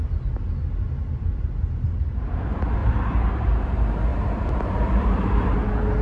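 Road and engine noise inside a moving car, first a VW Beetle cabriolet. About two seconds in, it changes to the cabin of an L322 Range Rover on the move, with a hissier road and wind noise.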